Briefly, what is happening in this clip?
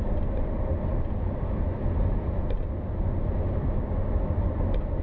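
Steady road noise inside a moving car's cabin: a continuous low rumble of engine and tyres on the highway, with a few faint ticks scattered through it.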